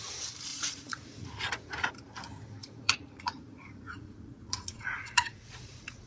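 A person eating: faint, irregular clicks of an eating utensil against the dish, with chewing.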